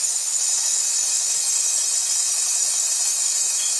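Early-1960s Japanese-made Good Housekeeper sewing machine running steadily at speed with a motor whine, stitching free-motion with the feed dogs dropped and no presser-foot pressure.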